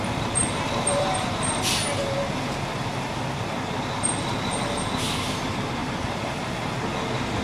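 Fire truck driving slowly down a street, heard from its open hose bed: a steady mix of engine and road noise with wind, broken by two brief hisses, one about one and a half seconds in and one about five seconds in.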